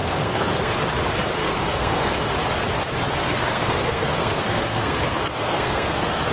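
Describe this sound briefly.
Rushing water of a rocky mountain stream pouring over small cascades into pools: a steady, full-range rush whose tone changes abruptly a few times.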